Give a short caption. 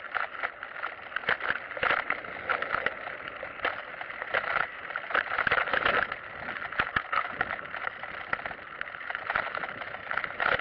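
Steady rattle and rumble of a recumbent trike rolling over stone paving, picked up through the vibration of its mounted camera, with many small knocks throughout.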